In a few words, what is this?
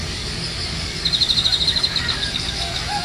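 cricket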